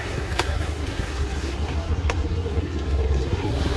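A motor engine running with a low rumble, slowly growing louder, with two faint clicks in the first half.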